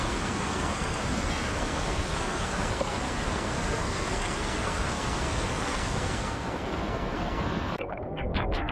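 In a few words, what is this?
floodwater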